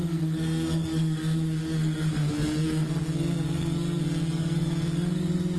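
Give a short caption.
Multirotor drone's electric motors and propellers humming steadily while it hovers, heard loud and close from the onboard camera.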